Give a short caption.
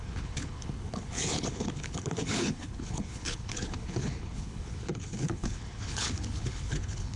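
Heavy breathing close to the microphone, over crinkling plastic wrap, paper and cardboard being handled as parts are unwrapped, with scattered clicks and rattles of small metal parts.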